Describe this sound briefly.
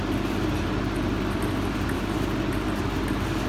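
Table tennis ball clicking off paddles and the table at scattered moments in play, over a steady hum of room noise.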